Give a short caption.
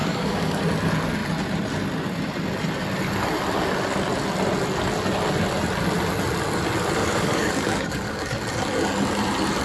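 00 gauge model of a Princess class steam locomotive running on the layout with its coaches.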